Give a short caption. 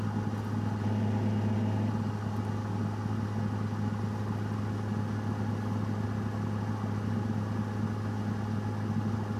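Diesel engine running steadily at constant speed, an even low drone.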